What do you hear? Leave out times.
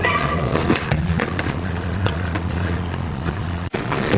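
Skateboard wheels rolling on pavement with a steady low rumble, broken by sharp clacks and knocks as the board is popped, hits a wedge kicker ramp and lands.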